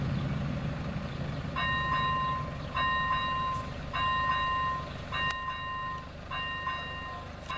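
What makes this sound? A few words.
level crossing bell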